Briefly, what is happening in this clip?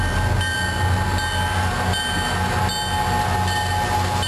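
MBTA commuter train rolling past close by, a diesel locomotive and its passenger coaches.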